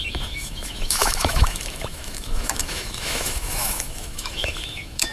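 Baitcasting rod and reel handled during a cast: a few sharp clicks and knocks, the loudest about five seconds in, with faint bird chirps in the background.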